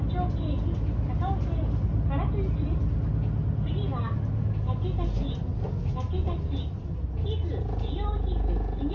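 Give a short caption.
City bus diesel engine running steadily as the bus moves off, heard from inside the cabin.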